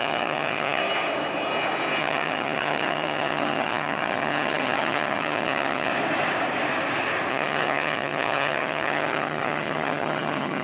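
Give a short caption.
Twin Rolls-Royce Tay turbofans of a 1988 Gulfstream IV business jet at takeoff power through the takeoff roll, liftoff and climb-out.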